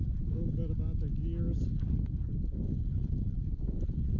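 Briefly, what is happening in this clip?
Wind buffeting the microphone with the rumble of bicycle tyres rolling on a paved path, a loud, steady low rush.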